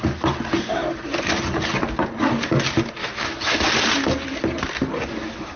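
Scissors cutting and scraping through packing tape on a cardboard shipping box, with repeated knocks and clicks on the cardboard. About three and a half seconds in there is a louder rasp of tape and cardboard as the box is opened.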